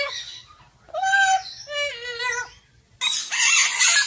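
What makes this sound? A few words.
parrot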